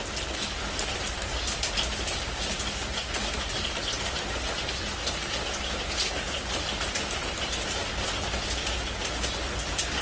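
Spring rain falling steadily on a pressure-treated wooden deck: an even hiss with many separate drop hits ticking through it, over a low steady rumble.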